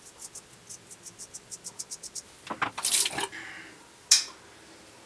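Dovo 5/8 straight razor scraping through lathered stubble in a quick run of short strokes, about six a second. It is followed about two and a half seconds in by a louder rush of noise and, near the end, one short sharp swish.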